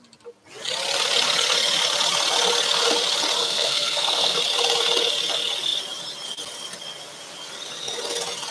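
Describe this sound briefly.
Scroll saw running and cutting through thin tulipwood, a steady buzz with a high whine.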